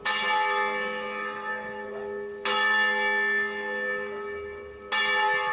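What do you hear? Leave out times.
A single church bell.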